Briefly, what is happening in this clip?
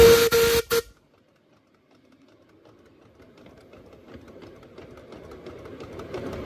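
Miniature steam locomotive running steadily along its track, heard from the footplate.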